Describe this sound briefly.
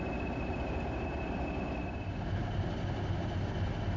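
Diesel locomotive engines running at a station.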